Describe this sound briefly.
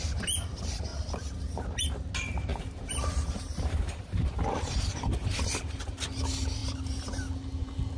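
Dogs at play.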